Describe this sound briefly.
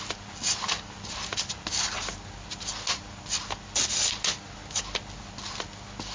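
Wide bristle brush stroking acrylic gel medium onto a sheet of linoleum: a quick run of short, scratchy brush strokes.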